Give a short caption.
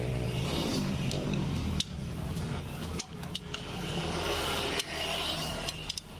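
A motor vehicle engine running steadily.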